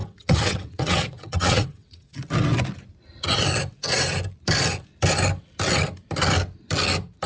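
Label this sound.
frost scraping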